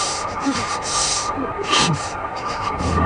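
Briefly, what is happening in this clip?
Hushed suspense-film soundtrack: a steady high tone throughout.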